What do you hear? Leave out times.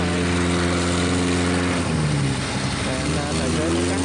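Farm diesel engines running steadily.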